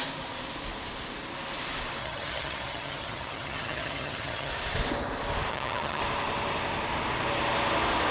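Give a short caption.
Road traffic passing on a wet street: tyres hissing on the rain-soaked road.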